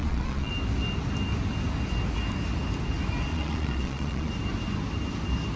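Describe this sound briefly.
Steady low rumble of city street traffic.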